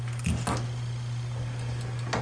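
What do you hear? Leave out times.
Scattered light clicks and taps of hand handling as the soldered balun coil and its copper leads are worked free of a metal vise.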